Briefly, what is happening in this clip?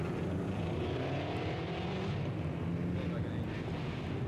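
Subaru Impreza flat-four boxer engines passing one after another at low speed, revving up and down through their exhausts.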